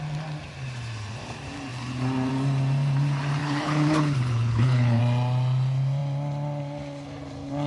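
Rally car engine working through a tight hairpin. The revs drop and climb several times as it slows and turns in, loudest as it passes through the bend about three and a half to four and a half seconds in, then rising again as it accelerates out.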